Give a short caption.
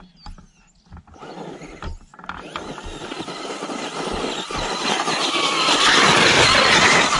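Traxxas Stampede two-wheel-drive RC truck on a 2S LiPo, its electric motor whining and tyres churning through snow, in two long surges.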